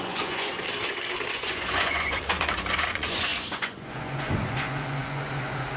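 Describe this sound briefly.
Loose steel chain links clinking and clattering as they are handled.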